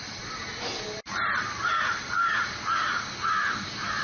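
A bird calling in a quick series of repeated calls, about two to three a second, starting a little over a second in after a brief break in the audio.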